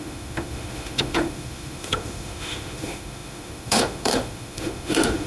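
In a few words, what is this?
log clamp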